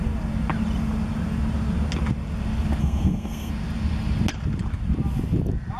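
Outdoor background of a steady low rumble and hum, with faint distant voices and a few sharp knocks, the loudest about two-thirds of the way through.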